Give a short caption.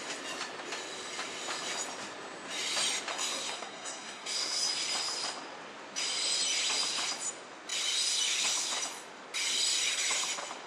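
Passenger train wheels rolling through station track, clattering over rail joints and points.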